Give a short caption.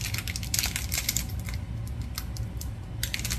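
Foil Pokémon card booster pack wrapper crinkling as it is torn open by hand.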